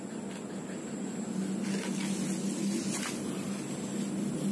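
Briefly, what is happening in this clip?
A steady low motor hum that grows gradually louder, with a few soft clicks and scrapes of hands working loose compost into a metal tin.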